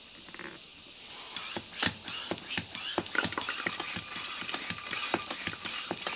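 Hand-operated plastic oil extractor pump being worked by its plunger, with rapid irregular clicking and squeaking from about one and a half seconds in, as it draws the last of the used oil from a Briggs & Stratton mower engine's crankcase.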